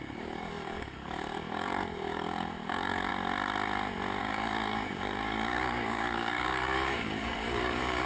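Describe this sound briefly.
ATV engine heard up close, revving up and easing off again and again, its pitch rising and falling as the rider accelerates along the course, with rattling from the machine over rough ground.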